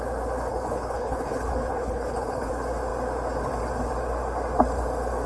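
Bathroom sink tap left running, a steady hiss of water, with one brief click about five seconds in.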